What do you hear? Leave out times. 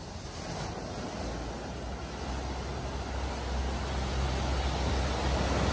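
Jaguar F-Pace SUV driving through a deep flooded ford: water rushes and splashes off its bow wave, growing steadily louder as it comes closer.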